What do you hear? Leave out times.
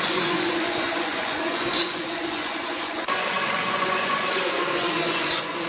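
Thickness planer running with a steady motor hum and hiss while planing narrow wood strips.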